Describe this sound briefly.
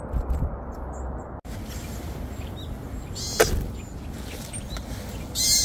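Small songbirds calling.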